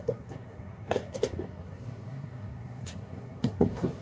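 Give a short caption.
Irregular light clicks and knocks of kitchen cookware around a covered pot simmering on the stove, over a low steady hum.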